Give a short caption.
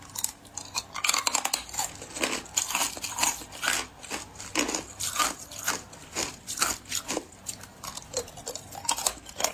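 Hard clear ice cubes being bitten and chewed.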